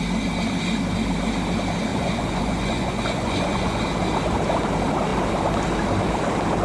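Steady water-like rushing and bubbling of liquid heating in a glass flask.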